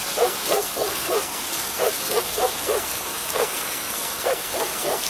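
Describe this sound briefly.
A puppy yapping: short, sharp barks in quick runs of two to four, about sixteen in all.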